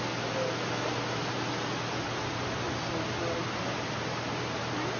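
Steady hiss and low hum of room noise in a large hall, with faint distant talking.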